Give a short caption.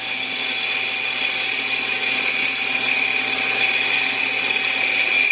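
Small HQ400 combination lathe-mill-drill starting up and running at 500 RPM with a steady high-pitched gear-and-motor whine. It is turning a rusty Triumph motorcycle brake drum while a light cut of five thousandths per side is taken in the drum.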